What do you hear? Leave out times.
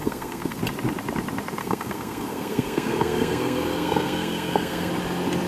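Street sound from a bicycle ride: the bike rattles and knocks irregularly over the pavement.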